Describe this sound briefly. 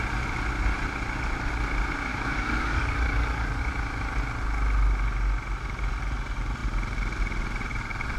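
Dual-sport motorcycle engine running under way, heard from a helmet-mounted camera.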